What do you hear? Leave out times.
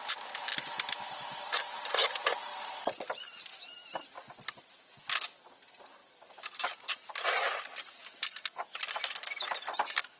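Unpacking a new inkjet printer: cardboard inserts scraping and sliding out of the box, packing material crinkling, and orange plastic packing retainers pulled off. It comes as an irregular run of short clicks, knocks and rustles.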